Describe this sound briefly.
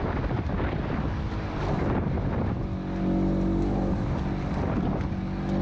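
A 2017 Polaris RZR 900S side-by-side's twin-cylinder engine revving up and down while driving a muddy dirt trail.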